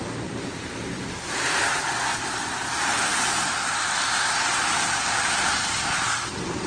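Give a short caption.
Tap water running into a sink full of suds and over a soapy sponge held under the stream.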